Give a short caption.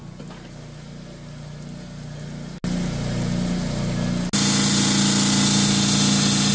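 Lapidary band saw with a diamond blade running and cutting through a small red stone slab.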